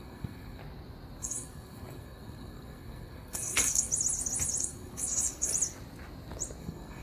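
A rattan cat toy ball jingling in short high bursts as a kitten bats it and sends it rolling across the floor, with a light knock about four seconds in.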